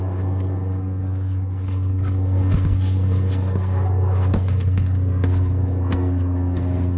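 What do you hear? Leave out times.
Boxing gloves smacking on hits during sparring, four sharp smacks spread through the stretch, with feet shuffling on a dirt floor. Under it runs a steady low engine-like hum.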